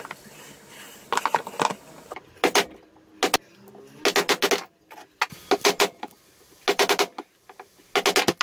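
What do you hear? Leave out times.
Small peach-wood log slices clacking and knocking against each other and the board as they are set into place and fitted together, in quick clusters of sharp clicks.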